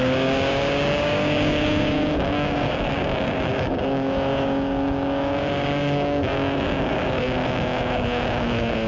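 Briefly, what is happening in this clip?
Onboard sound of a 1951 HW Alta-Jaguar's Jaguar straight-six engine at a race start. It is held at steady revs on the grid.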